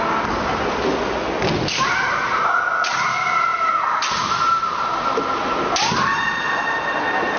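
Two female kendo competitors shouting long, held kiai that rise sharply at the start, broken by about four sharp impacts of bamboo shinai strikes and stamping feet on a wooden floor.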